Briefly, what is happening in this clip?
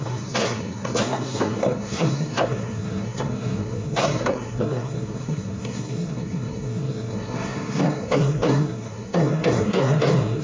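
Hammer striking galvanized sheet metal, tacking down the Pittsburgh lock seams of a duct elbow. A few scattered blows come first.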